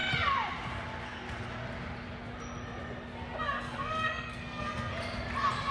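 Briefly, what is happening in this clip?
Basketball game sounds in a large, echoing gym: a ball dribbling and bouncing on a hardwood court amid indistinct voices of players and spectators, over a steady low hum. Two brief louder sounds stand out late on.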